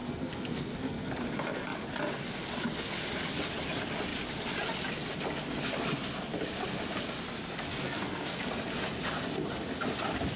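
A painted cardboard box being dragged across a hard floor: a steady scraping noise broken by frequent small scuffs and knocks as it catches and shifts.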